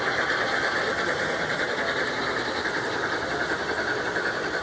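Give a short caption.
Model trains running on a layout.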